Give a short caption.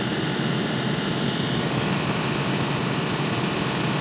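Steady airflow hiss from a hot air rework station heating a new chip as it is soldered onto the logic board, the hiss shifting in tone a few times.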